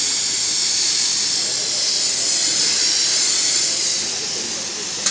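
Air-assisted airless spray gun fed by a Merkur 48:1 pump, spraying paint in a steady high hiss, with a sharp louder spurt near the end.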